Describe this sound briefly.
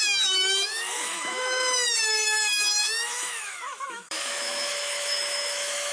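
Electric hand planer running and cutting pine, its whine sagging in pitch each time the blades bite on a pass and rising again as the load comes off.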